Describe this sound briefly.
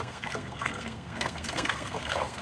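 Water splashing and sloshing in a shallow plastic tub as a small black pug paws and digs at it with its front feet, in irregular quick splashes.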